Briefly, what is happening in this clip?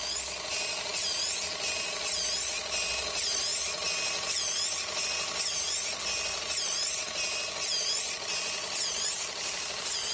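Model steam plant's small water pump running.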